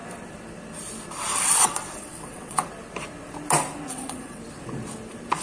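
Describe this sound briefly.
Sakai Takayuki Damascus gyuto slicing through a tomato on a wooden cutting board.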